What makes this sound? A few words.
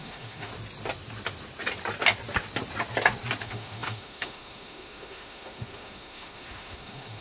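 insects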